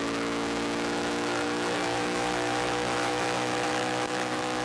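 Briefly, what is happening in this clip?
Ducati 1000DS air-cooled L-twin engine at race speed, heard from onboard: the revs climb in long pulls through the gears and drop sharply several times under braking and downshifts, with wind rushing over the camera.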